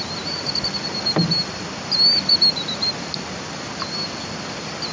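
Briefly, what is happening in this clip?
Small birds chirping in short high trills over a faint steady hiss.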